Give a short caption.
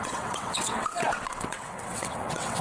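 Pickleball rally: sharp clicks of paddles striking the plastic ball, irregularly spaced, with footsteps and shoe scuffs on the hard court.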